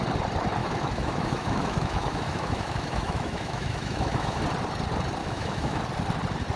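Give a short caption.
Small motorcycle engine running steadily while riding along a gravel road, with road and tyre noise.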